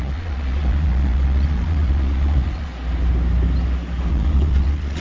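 An off-road vehicle's engine running with a steady low drone while it drives through a shallow river, with water swishing around the wheels; sharper splashing starts right at the end.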